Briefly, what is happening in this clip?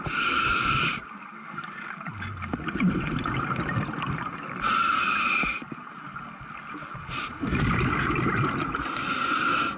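Scuba regulator breathing underwater.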